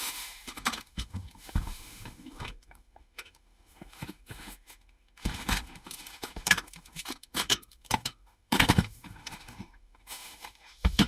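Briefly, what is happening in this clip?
Kitchen items being handled and packed into a clear plastic storage bin: irregular knocks, clunks and scrapes of a pot, lid and bottles against hard plastic, with stretches of rustling.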